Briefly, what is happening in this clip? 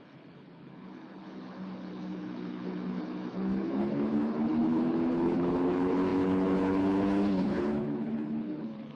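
Street traffic noise.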